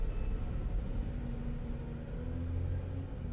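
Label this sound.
rumble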